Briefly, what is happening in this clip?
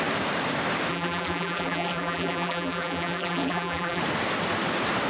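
Steady rushing of a mountain creek spilling down over rocks, an even hiss that does not change.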